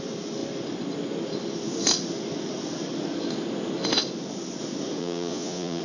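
Old cassette tape playing back through earbuds held to a phone microphone: steady tape hiss and hum, with two sharp clicks about two seconds apart.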